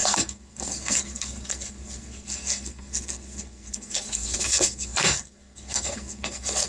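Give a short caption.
Paper envelopes and bills being handled: separate short rustles and crinkles.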